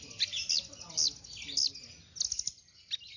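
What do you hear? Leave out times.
Blue nuthatch calling: many sharp, high chips and short curved notes, given in quick, irregular bursts.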